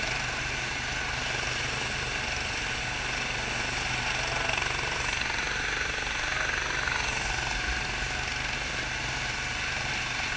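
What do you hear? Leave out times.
Air ambulance helicopter on the ground with its engines running: a steady whine over a low hum that holds level throughout.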